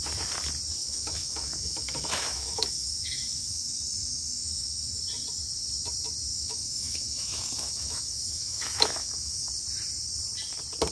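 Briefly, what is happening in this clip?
Night-time rainforest insect chorus, a steady high-pitched shrill.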